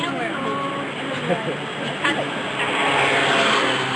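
Several people talking indistinctly around a street scene, with road traffic noise rising toward the end and two short sharp knocks around the middle.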